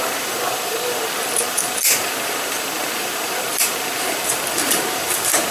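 Steel hair-cutting scissors snipping off the ends of a braid of afro hair: about half a dozen short, sharp snips, the loudest about two seconds in.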